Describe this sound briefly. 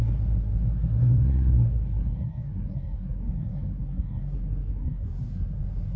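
Dodge Scat Pack's 392 (6.4-litre) HEMI V8 heard from inside the cabin, running loud under throttle.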